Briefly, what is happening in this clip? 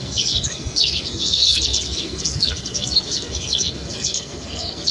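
A dense chorus of many small birds chirping without pause, high-pitched.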